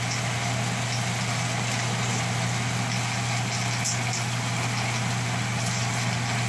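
Steady airy hiss of a long draw on a lit glass hand pipe, over a constant low hum. Two sharp clicks come about four seconds in.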